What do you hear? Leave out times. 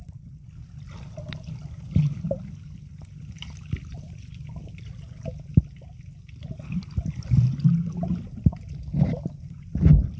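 Underwater sound recorded by a camera while snorkelling: a muffled low rumble with scattered knocks, clicks and bubbling gurgles.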